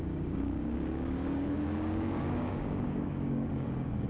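Harley-Davidson Sportster 883's V-twin engine pulling under acceleration inside a road tunnel, its pitch rising over the first couple of seconds and then holding steady.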